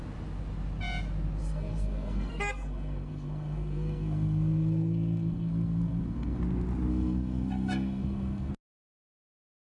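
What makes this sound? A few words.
sports car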